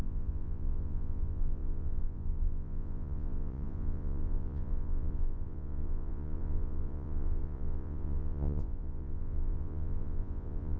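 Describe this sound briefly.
Car driving through city streets: a steady low rumble of road and tyre noise.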